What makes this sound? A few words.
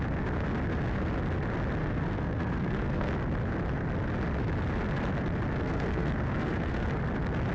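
wind noise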